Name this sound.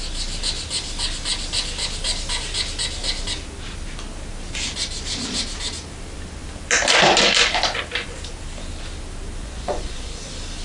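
marker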